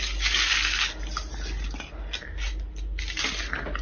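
Packaging being torn open and crinkled by hand: an irregular run of rustling and tearing in the first second, then short separate crackles.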